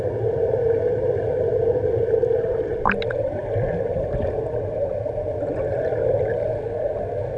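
Muffled underwater sound of a swimming pool: a steady hum and rush from the wall jets blowing air bubbles into the water, heard through a waterproof camera housing. A brief rising squeak about two and a half seconds in.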